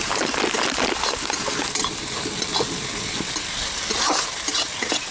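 Chopped tomatoes, green chillies and ginger sizzling in mustard oil in a steel kadhai while a steel spatula stirs and scrapes the pan. The scraping strokes come thick at first, then more scattered.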